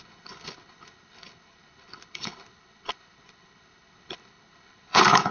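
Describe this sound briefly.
Small paper slip from a Kinder Surprise egg being handled and unfolded: faint crinkles and rustles.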